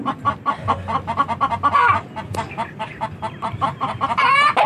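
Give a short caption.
A flock of domestic chickens clucking in rapid runs.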